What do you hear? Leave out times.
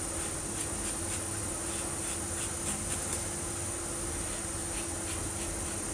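Felt-tip marker rubbing on paper in many short, quick strokes as a small area is coloured in, over a steady hum.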